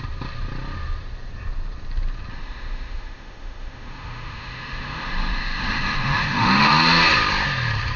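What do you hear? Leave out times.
KTM 250 EXC enduro bike's engine revving up and falling away again and again as it wheelies and circles, the rear tyre spinning in mud. A few sharp knocks stand out.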